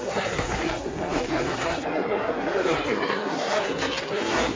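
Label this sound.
race car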